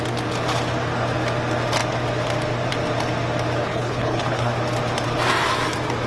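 Chocolate enrobing machine running: a steady hum with light rattling ticks from the wire conveyor, and a short hiss near the end.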